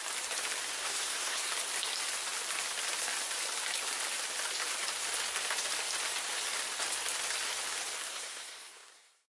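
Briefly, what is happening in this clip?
Steady rain hiss with scattered ticks of single drops.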